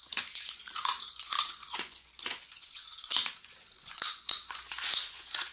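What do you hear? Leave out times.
Close-miked mouth sounds of candy eating: wet squelching of gel candy squeezed from a tube into the mouth, and popping candy crackling on the tongue in quick, irregular snaps.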